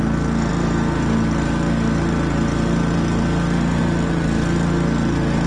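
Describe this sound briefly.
Commercial walk-behind lawn mower's engine running steadily under load as it mows grass, an even, unbroken drone with no change in speed.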